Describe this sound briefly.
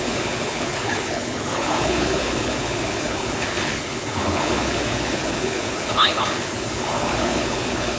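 Air-resistance rowing machine being rowed at a steady pace.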